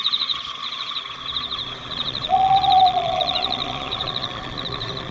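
Night-time nature ambience: crickets chirping in short rapid trills about twice a second, over a steady hiss. About two and a half seconds in, a single clear tone slides downward in pitch for about a second.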